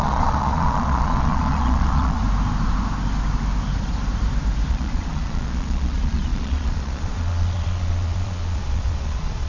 Burland Croft Trail, Trondra, Shetland Islands, UK - Gate, lamb and field
This is a recording featuring a very tame lamb and a creaky gate, heard at Burland Croft Trail; an amazing place run by Tommy and Mary Isbister. Tommy and Mary have been in Trondra since 1976, working and developing their crofts in a traditional way. Their main aim is to maintain native Shetland breeds of animals, poultry and crops, and to work with these animals and the environment in the tried-and-tested ways that sustained countless generations of Shetlanders in the past. The Burland Croft Trail is open all summer, and Mary and Tommy were incredibly helpful when I visited them, showing me around and introducing me to all their animals and also showing me some of the amazing knitwear produced by both Mary, Tommy and Mary's mothers, and their daughter, showing three generations of knitting and textile skill within one family. Tommy and Mary send their wool off to Jamieson & Smith to be scoured and spun, so it was beautiful to see the wool growing on the sheeps' backs.